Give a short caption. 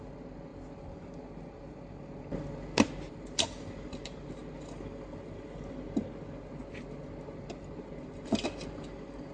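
Small phone parts being handled.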